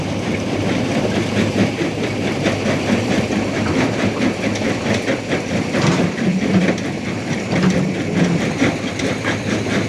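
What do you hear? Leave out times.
Caterpillar hydraulic excavator's diesel engine running with a steady hum, while river stones clatter and knock into a steel dump-truck bed as the bucket is loaded and emptied.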